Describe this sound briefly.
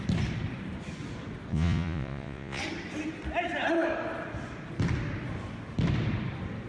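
Dull thuds of full-contact karate kicks and punches landing.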